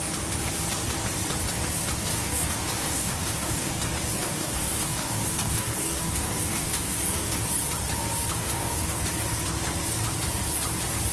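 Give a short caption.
T-type baby diaper making machine running, its inverter-driven main motor turning gearboxes, shafts, timing belts and rollers: a steady, dense mechanical clatter with a constant hum and a thin high whine.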